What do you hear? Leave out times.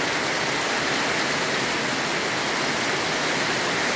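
Heavy rain pouring steadily onto trees, leaves and the ground, a dense, even hiss.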